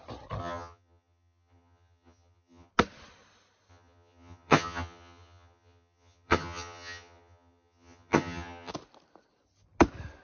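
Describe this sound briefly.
Long-handled axe splitting firewood rounds on a stump chopping block.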